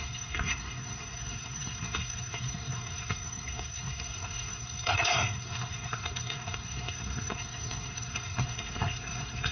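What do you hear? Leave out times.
Tomato and pepper fish stew simmering in a pot: steady bubbling with many small pops, and a few louder clicks.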